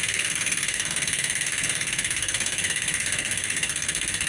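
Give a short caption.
Vision Metron 55 rear hub freewheeling as the wheel coasts down, after a 500 km run-in: the freehub pawls ratchet in a fast buzz.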